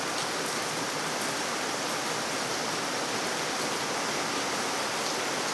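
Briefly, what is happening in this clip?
Steady rain falling on wet pavement: a continuous even hiss, with a few single drops standing out now and then.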